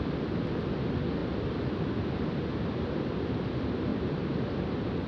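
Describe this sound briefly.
Steady rushing of fast-flowing river water.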